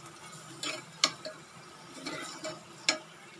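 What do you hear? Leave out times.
Steel spoon scraping and clinking against the metal sides of a pressure cooker as onion masala with ginger-garlic paste is stirred and fried in oil.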